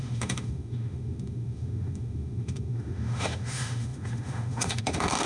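Rotary cutter slicing through quilting cotton along an acrylic ruler on a cutting mat, trimming the corners off a pieced triangle unit. A brief soft scrape comes about half a second in and another about three and a half seconds in, and a loud sharp knock with a short ring sounds a little after five seconds, over a low steady hum.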